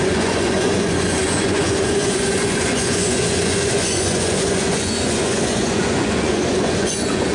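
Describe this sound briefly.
Freight cars of a loaded mixed freight train, mostly covered hoppers, rolling steadily past at close range. There is a continuous clatter and rumble of steel wheels on rail under a steady droning tone.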